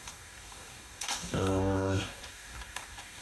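A few scattered keystrokes on a computer keyboard while code is being typed, with a short wordless hum from a man's voice about one and a half seconds in.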